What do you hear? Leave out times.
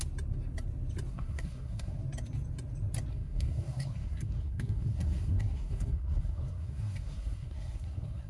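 A car driving, with a steady low rumble of engine and road noise and faint scattered ticks over it.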